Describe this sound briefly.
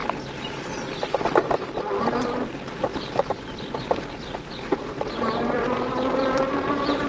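E-bike's electric assist motor humming with a buzzy, slightly rising whine that comes and goes with pedalling.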